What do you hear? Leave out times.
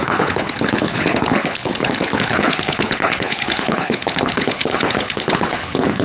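Several paintball markers firing rapid, continuous streams of shots from both sides: a dense, unbroken rattle of popping that stays loud throughout. This is the heavy firing that opens a point in tournament paintball.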